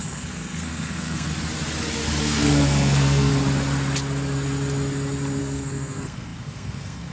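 A motor vehicle's engine running steadily, swelling louder about two and a half seconds in and then easing off, its hum stopping abruptly near the end.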